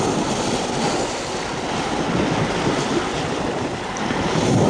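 Steady rush of wind and sea water past a 61-foot Sparkman & Stephens racing yacht sailing hard in over 20 knots of wind.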